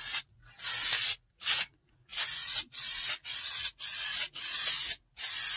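Aerosol can of black vinyl and fabric paint spraying in about ten short hissing bursts, with a brief pause about one and a half seconds in. The can is nearly empty and starting to sputter.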